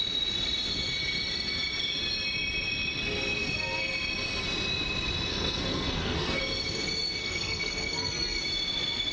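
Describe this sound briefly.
Steel wheel flanges of a passenger train squealing on a curve, several high tones that shift and come and go, over the steady rumble and clatter of the moving cars.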